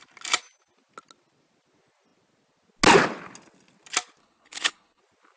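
A 12-gauge shotgun fires once about two and a half seconds in, a single loud shot with a short echo tail. Two sharp clacks of the action being cycled come just before the shot, and two more about a second after it.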